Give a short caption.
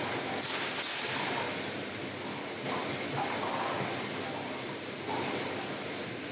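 Rotary disk turntable and conveyor of a cake packing line running, a steady mechanical rumble and clatter with irregular louder rattles.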